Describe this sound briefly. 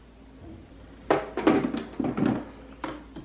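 Plastic produce storage containers being handled: irregular clicks, knocks and light rustles of plastic baskets and lids and of broccoli going in.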